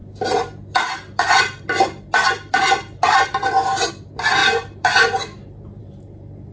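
Metal spoon scraping and knocking against a non-stick cooking pot about a dozen times in quick succession, each stroke with a short metallic ring, as sauce is scraped out of the pot.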